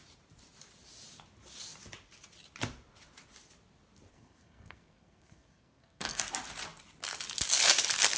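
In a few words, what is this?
card packet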